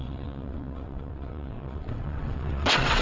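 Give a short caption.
Steady road rumble inside a car on a snowy highway.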